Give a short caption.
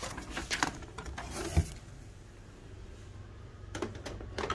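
Handling of a cardboard box, paper insert and foam packing while a printer image drum is unpacked: scattered rustles and knocks.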